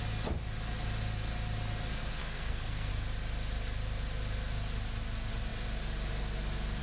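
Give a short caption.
2012 Cadillac SRX's 3.6-litre V6 idling steadily through its stock exhaust, heard at the twin tailpipes: mostly a low engine hum with little exhaust note.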